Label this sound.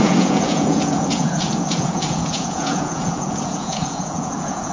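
gunshot echo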